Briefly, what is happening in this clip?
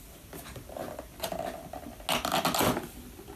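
Small cardboard gift box being picked open by hand: scattered light taps and scratches of fingers on card.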